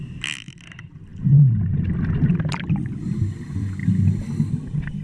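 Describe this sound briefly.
Scuba diver breathing through a regulator underwater.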